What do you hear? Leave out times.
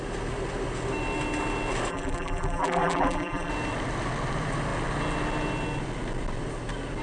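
Steady engine and road noise heard from inside a vehicle's cab on a wet road.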